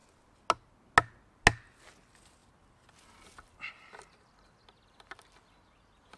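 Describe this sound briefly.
Wood knocking on wood as a table frame is built.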